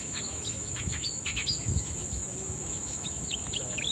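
Insects keep up a steady high-pitched drone, with short chirps scattered through it and a faint low rumble underneath.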